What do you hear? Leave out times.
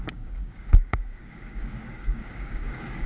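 Wind buffeting a helmet-mounted camera's microphone during a horse's cross-country gallop, over a rhythmic thudding of the gallop strides, with a few sharp knocks along the way.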